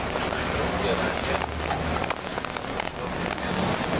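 Inside a moving tour bus: low engine and road rumble with scattered rattles and clicks, under faint, indistinct voices.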